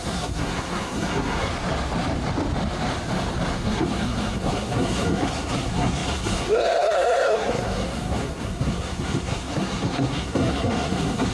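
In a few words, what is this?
steam train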